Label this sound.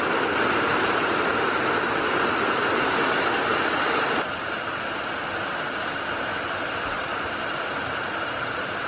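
rain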